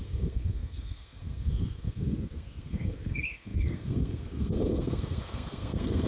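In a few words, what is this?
wind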